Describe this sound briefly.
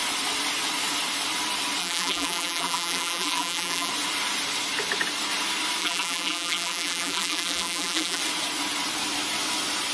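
Band sawmill blade ripping lengthwise through a squared timber: a steady machine whine with the hiss of sawing.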